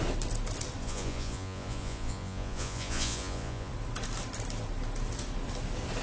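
Sunflower seed kernels and rolled oats sprinkled by hand onto dough balls on parchment-lined baking trays: faint, scattered light ticks over a steady low hum, with a sharp knock right at the end.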